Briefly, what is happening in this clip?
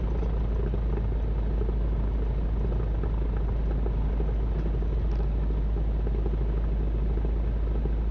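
Cessna 172RG's 180 hp four-cylinder engine and propeller running steadily while the plane taxis onto the runway, a loud even drone heard from inside the cabin.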